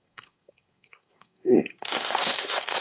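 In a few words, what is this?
chewing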